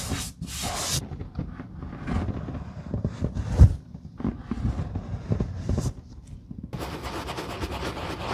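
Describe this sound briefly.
Stiff bristle brush scrubbing soapy lather over a Blundstone boot's rubber sole and leather upper in quick, even back-and-forth strokes with a wet, foamy hiss.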